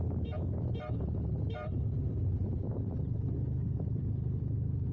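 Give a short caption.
Motorcycle engine running with wind rush, heard from the bike itself.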